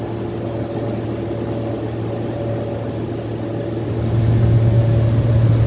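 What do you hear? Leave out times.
A small boat's engine running steadily underway.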